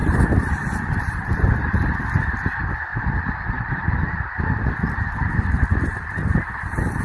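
A huge flock of snow geese calling in flight, a dense, continuous din of overlapping honks with no single call standing out.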